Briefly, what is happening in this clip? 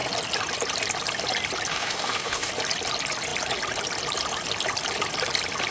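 Water trickling and splashing steadily.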